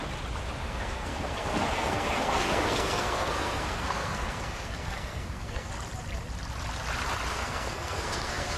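Steady wind rumble on the microphone over the wash of the sea.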